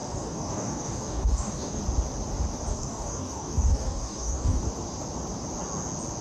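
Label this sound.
insects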